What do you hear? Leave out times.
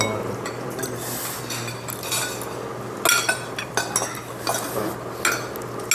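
Metal fork and spoon clinking and scraping against ceramic bowls while eating.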